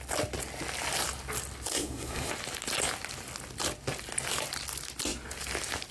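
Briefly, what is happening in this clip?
Fluffy slime mixed with foam beads being squeezed, folded and stretched by hand, giving an irregular run of sharp sticky crackles and pops.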